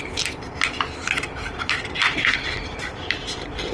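Sheet of origami paper being folded and pressed open by hand: crisp rustles with a string of short, sharp crackles. The loudest crackles come a little past halfway.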